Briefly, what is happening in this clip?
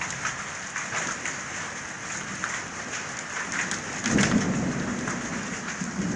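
Heavy rain falling steadily, with many sharp drop ticks on nearby surfaces.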